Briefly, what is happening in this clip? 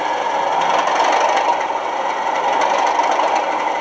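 Sound decoder in a Bachmann Class 37 model playing a recorded Class 37 English Electric diesel engine through its small speakers.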